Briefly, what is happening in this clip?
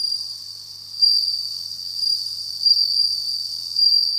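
Male suzumushi (Japanese bell cricket) stridulating with its wings raised.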